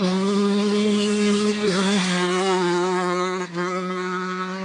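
KTM 125 SX single-cylinder two-stroke motocross engine held at high revs under way, a steady high buzz with a slight wavering in the note from about two seconds in.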